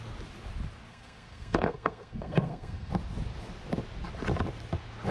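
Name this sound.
knocks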